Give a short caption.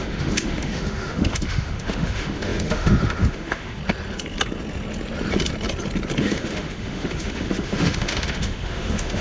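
2015 Giant Trance full-suspension mountain bike rolling over rough dirt singletrack: a continuous rumble of knobby tyres on dirt and gravel, with frequent clicks, rattles and knocks from the bike as it hits roots and rocks.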